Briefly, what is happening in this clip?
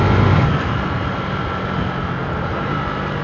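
Motorcycle engine and wind rush while riding, heard from the rider's own bike.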